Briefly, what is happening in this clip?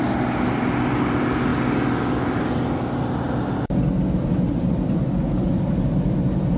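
New Holland 8070 combine harvester running in the field, its engine and threshing machinery giving a steady drone with a constant low hum, heard from on the machine.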